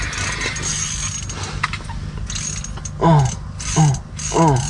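Fishing reel being cranked, its gears giving a steady fine clicking whir for about the first three seconds. From about three seconds in come four short cries that fall in pitch, roughly half a second apart, louder than the reel.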